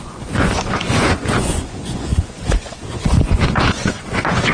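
Chalk on a blackboard, tapping and scraping in short irregular strokes as lines are drawn.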